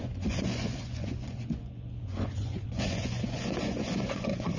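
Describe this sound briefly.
Rummaging through a bag: rustling, crinkling plastic and small knocks and scrapes of containers being handled, over a steady low hum.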